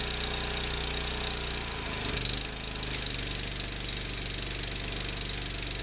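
A 3000 psi pressure washer with a turbo nozzle: its engine runs steadily while the jet hisses against a deer hide. The engine's note shifts briefly about two seconds in, and the spray hiss thins for a moment around then.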